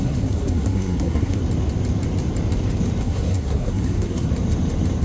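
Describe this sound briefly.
Shunting locomotive's diesel engine running with a steady low rumble, heard from inside its cab.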